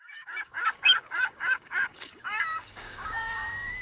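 A bird calling in a rapid series of about seven harsh, evenly spaced calls, roughly three a second, followed by a few shorter gliding calls and then a single thin, held high tone near the end.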